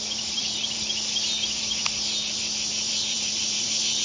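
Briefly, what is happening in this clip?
Insect chorus.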